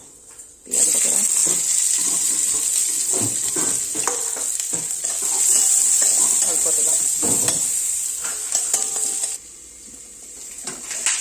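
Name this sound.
frying onions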